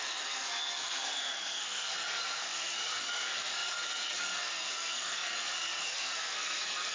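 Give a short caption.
Makita DHS680 18 V brushless cordless circular saw with a 165 mm blade ripping through three stacked OSB boards, about 52 mm deep.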